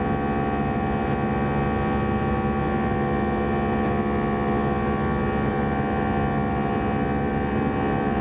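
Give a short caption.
Airbus A319 jet engines and airflow heard from inside the cabin in climbing flight: a steady drone with several fixed whining tones over a rushing hiss.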